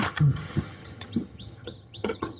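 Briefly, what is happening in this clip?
Hens clucking.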